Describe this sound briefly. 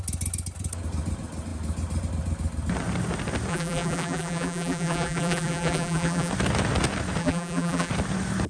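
Gator Tail GTR XD surface-drive mud motor running, its engine note steady but shifting in pitch and character several times.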